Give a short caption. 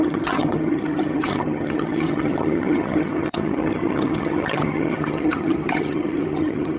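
Orange glue-and-detergent slime being kneaded and squeezed by hand in a glass bowl: wet squelching with irregular sharp pops and clicks.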